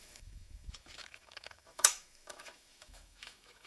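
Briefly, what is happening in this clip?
Small clicks and handling noise as an Ethernet cable's RJ45 plugs are pushed into their ports.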